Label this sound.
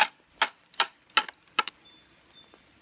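net on bucket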